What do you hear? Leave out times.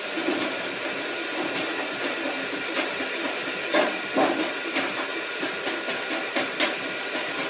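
Hand tin snips cutting a round hole in a galvanized sheet-metal duct for a branch takeoff: a continuous run of small crisp metal snips and scraping.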